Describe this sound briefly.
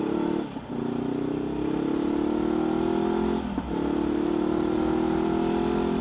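Honda CB500X's parallel-twin engine ticking over and pulling away with short throttle blips.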